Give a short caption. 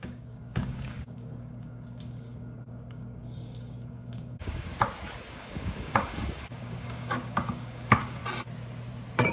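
Kitchen knife chopping raw shrimp and green pepper on a wooden cutting board: irregular sharp knocks of the blade on the board, with a steady low hum underneath.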